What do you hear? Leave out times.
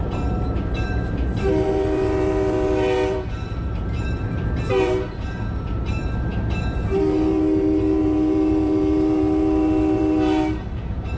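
Diesel locomotive running under way, heard from inside the cab, sounding its multi-chime air horn in the long-long-short-long pattern of a grade-crossing warning.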